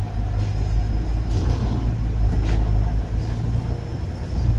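Volvo B9 double-decker bus running along the road, heard from the top deck: a steady low rumble of its six-cylinder diesel engine and drivetrain, with a few faint brief rattles.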